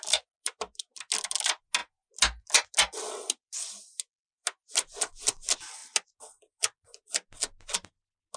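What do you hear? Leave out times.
Small magnetic balls clicking and snapping together as strands of them are laid onto a flat panel of balls by hand: irregular sharp clicks, some single and some in quick clattering runs.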